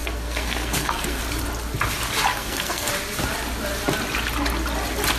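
Wet squishing and sloshing as lime-cured shrimp, sliced cucumber and red onion are mixed together in their lime juice, with a few short clicks about once a second over a steady low hum.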